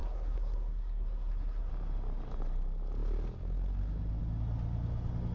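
Peterbilt 379 semi truck's diesel engine running as the truck drives slowly, heard from inside the cab as a steady low rumble. The sound dips briefly about three seconds in, then the engine hum comes back stronger.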